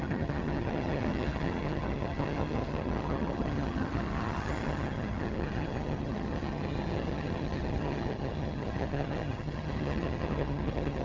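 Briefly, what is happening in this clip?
A long freight train's cars rolling steadily past, their steel wheels running over the rails.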